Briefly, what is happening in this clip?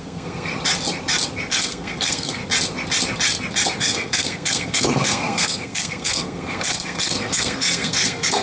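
Beard filler being brushed into beard hair and skin.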